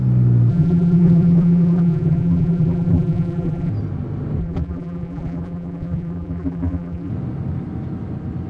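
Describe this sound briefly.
Car engine and road noise while driving, a steady low hum.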